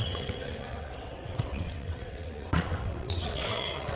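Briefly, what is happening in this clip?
A volleyball being hit and bouncing in a large, echoing gym: a scattered series of sharp hits.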